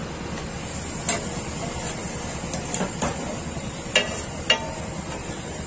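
Flat steel spatula scraping and striking a large flat tawa as chicken in thick gravy is stirred. It gives a series of sharp metal clinks at irregular spacing, the loudest two about four and four and a half seconds in, over a steady background hum.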